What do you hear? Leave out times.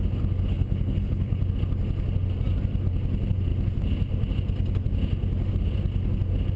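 Rally car's engine idling steadily, heard from inside the stripped cabin, with no revving.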